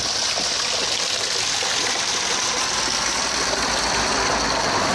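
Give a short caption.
Steady splash of water pouring down the side of an artificial waterfall made from a chestnut tree stump and falling into its stone-edged pool.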